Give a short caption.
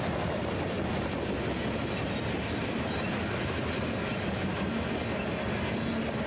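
A Union Pacific freight train's covered hopper cars rolling past close by, with a steady, even rumble of steel wheels on the rails.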